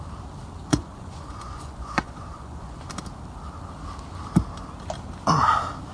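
Steel pry bar knocking against a concrete septic tank lid that is stuck fast: three sharp knocks, then a short, noisier burst near the end.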